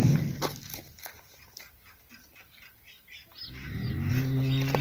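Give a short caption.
Sheep bleating.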